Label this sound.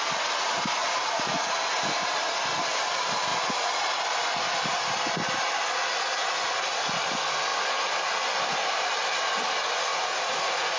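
steam locomotive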